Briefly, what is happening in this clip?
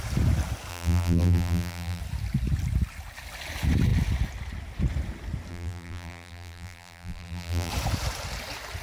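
Small harbour waves washing up over a concrete slipway and its stones.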